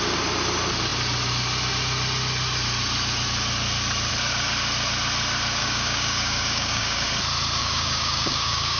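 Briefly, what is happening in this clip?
Saab 900's four-cylinder engine idling steadily with the bonnet open, its tone shifting slightly a few times.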